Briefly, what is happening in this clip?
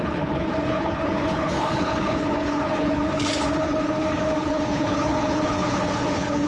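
Union Pacific freight train passing.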